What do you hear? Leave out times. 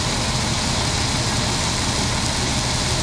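Fire engine's diesel engine idling, a steady low rumble.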